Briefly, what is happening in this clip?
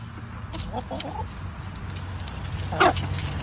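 Backyard hens clucking in short wavering calls.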